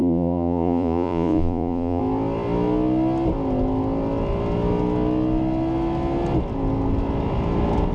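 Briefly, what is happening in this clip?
Audi R8 Spyder's 5.2-litre V10 with sport exhaust at full throttle, heard from inside the cabin: the engine note climbs and drops back through about five upshifts of the dual-clutch gearbox, each gear lasting longer than the one before.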